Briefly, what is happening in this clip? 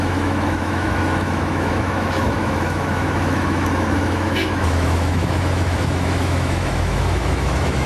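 Caterpillar hydraulic mining excavator working steadily as it digs and loads dump trucks.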